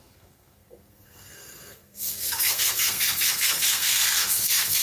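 Aftershave sprayed from a glass bottle with a rubber squeeze-bulb atomizer: a quick run of hissing puffs, about three a second, starting about two seconds in.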